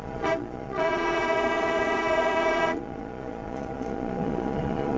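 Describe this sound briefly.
Locomotive horn sounding the grade-crossing signal: two long blasts, a short one and a final long one, each a steady chord of several notes. The locomotive's steady running and wheel noise continues underneath and carries on alone after the last blast.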